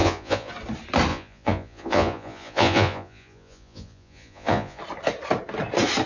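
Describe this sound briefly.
Advent calendar window being opened and a small tasting bottle taken out: a run of knocks, clicks and rustles from cardboard and glass being handled.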